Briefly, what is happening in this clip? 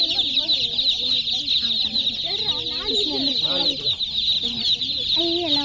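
Many baby chicks crowded in crates, peeping all at once in a dense, high-pitched chorus without a break.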